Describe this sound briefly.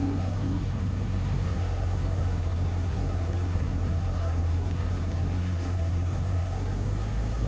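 Six-cylinder engine of a 1948 Bedford truck running as the truck drives along, heard loud from inside the cab.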